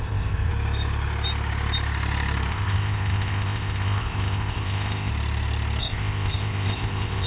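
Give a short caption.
Swaraj 963 FE tractor's diesel engine running steadily under load, pulling a disc harrow in first gear at just under 1500 RPM.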